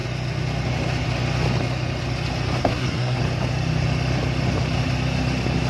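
Motorcycle tricycle's engine running at a steady pace while under way, a continuous hum with road noise.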